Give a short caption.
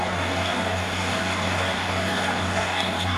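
Komatsu D60P crawler bulldozer working under load: its diesel engine running steadily while the steel tracks clank and squeal as it shoves dirt with the blade.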